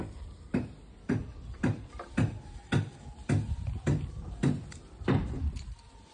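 Footsteps of the person filming, heavy thumps about two a second, stopping near the end. A faint wavering tone sits behind them.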